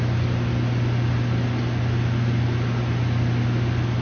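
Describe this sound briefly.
Steady low mechanical hum with an even hiss above it.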